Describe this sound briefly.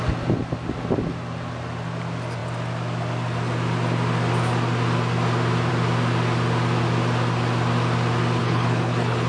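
Galaxy box fan running: a steady low electric-motor hum under the rush of air from its blades.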